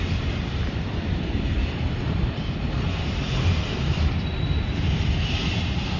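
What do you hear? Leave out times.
CSX freight train rolling past, a loud, steady rumble.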